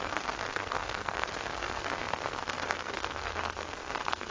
path of seasons, vineyard, piramida - rain on umbrella